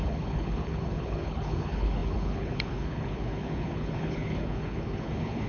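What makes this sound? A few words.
diesel train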